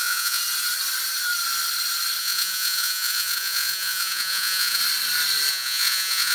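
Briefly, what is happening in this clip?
Battery circular saw cutting through an old 2x4.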